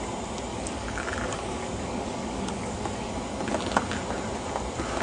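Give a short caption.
Close rustling and crackling from a hand-held camera being moved among hedge leaves, over a steady outdoor hiss.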